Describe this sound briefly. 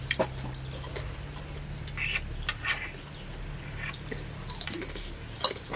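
A person chewing food by mouth, with scattered short clicks and smacks of eating over a low, steady background rumble.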